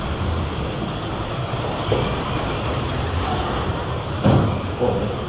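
Slot cars running on a multi-lane routed track: the high whine of their small electric motors rises again and again as they accelerate, over a steady hiss, with a single short knock about four and a half seconds in.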